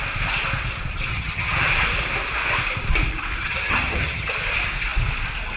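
Cave stream water running steadily with some splashing, and a couple of dull knocks as the caver scrambles through the wet passage.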